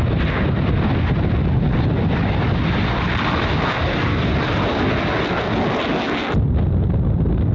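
F-15 fighter jet taking off, its twin jet engines at full power as it rolls and climbs away. About six and a half seconds in the sound cuts off suddenly to a low rumble with wind on the microphone.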